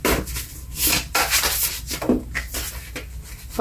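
Playing-card-sized tarot cards being handled and laid on a table: a scattering of short, crisp flicks and taps of card stock.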